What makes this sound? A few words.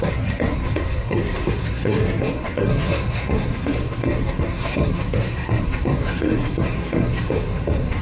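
footsteps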